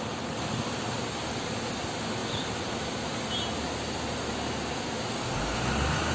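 Steady hissing background noise, with a low rumble coming in about five and a half seconds in.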